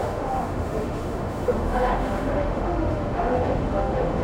street ambience, tram 28 and cars waiting for passage, worker renovats a room, people walking by